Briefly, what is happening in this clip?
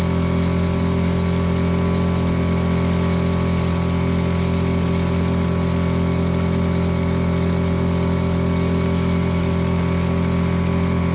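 Small outboard motor on a Sportspal canoe running steadily at constant speed while under way.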